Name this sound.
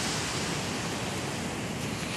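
surf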